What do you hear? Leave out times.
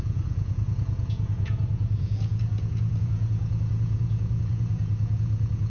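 KYMCO AK550 maxi-scooter's parallel-twin engine running at low revs in slow stop-and-go riding, a steady low drone whose note swells briefly several times as the throttle opens.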